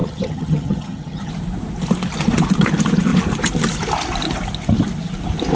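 Small waves lapping and trickling against a rocky shore, with scattered light clicks and knocks that grow busier about two seconds in.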